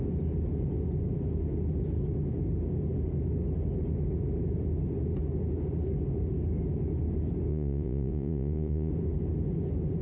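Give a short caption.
Steady low drone inside an Airbus A320's cabin in flight, from its CFM56 turbofan engines and the air rushing past the fuselage.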